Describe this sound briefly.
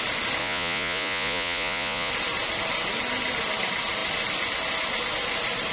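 Band sawmill running and sawing a long mahogany log: a steady, unbroken noisy sound with a constant high tone through it.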